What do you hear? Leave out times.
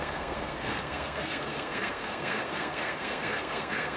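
Hand saw cutting through the wood of a dead fallen tree.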